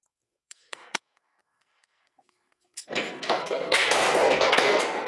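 A couple of faint clicks, then about two and a half seconds in, hands start clapping loudly and keep on, heard through a video call's audio.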